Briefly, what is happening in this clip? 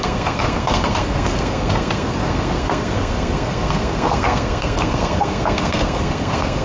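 Irregular small clicks, taps and scrapes of a screwdriver and plastic parts working against the aluminium case and circuit board of a Behringer Ultragain MIC2200 preamp as it is taken apart, with a few sharper clicks.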